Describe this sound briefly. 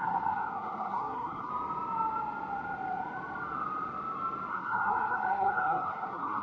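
Emergency sirens of a fire engine and an ambulance wailing.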